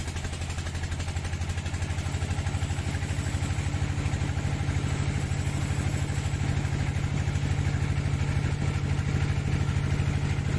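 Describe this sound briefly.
Sawmill band saw running steadily with a low hum while its blade rips lengthwise through a teak log, cutting it into a slab.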